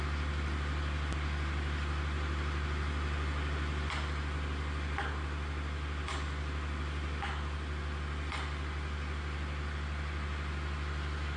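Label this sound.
chainsaw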